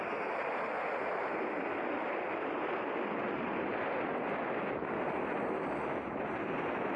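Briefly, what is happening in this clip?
Steady rush of wind over a bicycle-mounted action camera's microphone while riding, with road traffic noise mixed in.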